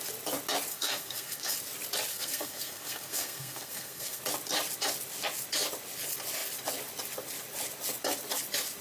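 Hands kneading and squeezing a dry, crumbly sweet curd mixture in a wooden bowl, giving soft, irregular crunching and rustling. A few louder crackles come about half a second in, around four and a half to five and a half seconds in, and near the end.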